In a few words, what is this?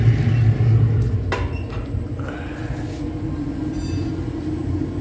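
oil burner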